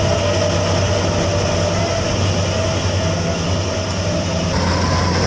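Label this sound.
combine harvester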